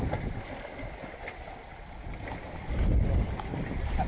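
Wind buffeting the camera microphone at the water's edge, with small lake waves lapping against shoreline rocks. A strong gust swells the low rumble about three seconds in.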